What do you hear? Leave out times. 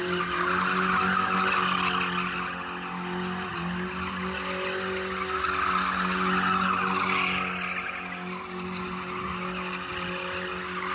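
Car drifting in circles on pavement: the engine is held at high revs while the tyres squeal in waves that swell and fade as the car goes round.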